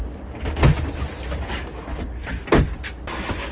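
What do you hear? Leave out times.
Motorhome cab window blinds being pulled open.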